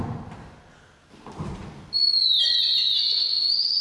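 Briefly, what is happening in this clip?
Two dull knocks.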